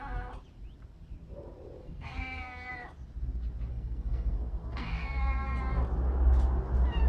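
Domestic cat meowing three times: a long, drawn-out call that ends under half a second in, then two shorter meows about two and four and a half seconds in. A low rumble runs underneath from about halfway through.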